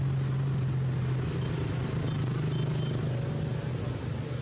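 Steady low hum of an engine running, its pitch shifting slightly about one and a half seconds in.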